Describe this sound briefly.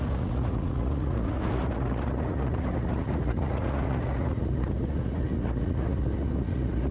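2020 Harley-Davidson Fat Boy's V-twin, built up to 117 cubic inches with a Screamin' Eagle Stage 4 kit, running at a steady cruising speed, with wind buffeting the microphone.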